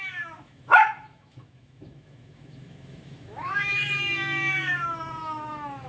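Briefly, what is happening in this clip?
Two cats caterwauling in a standoff: three long, drawn-out yowls that rise and fall in pitch.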